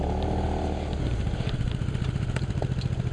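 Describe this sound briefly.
Scooter engine running steadily while riding on a wet road, with tyre and wind noise.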